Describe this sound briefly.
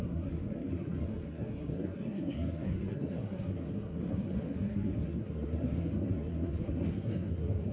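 BKM-60102 tram running along the track: a steady low rumble of steel wheels on the rails.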